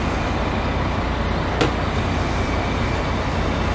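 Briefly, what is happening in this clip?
Steady rumble of vehicles and road traffic, with a low engine hum.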